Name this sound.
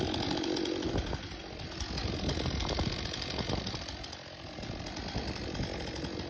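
chainsaw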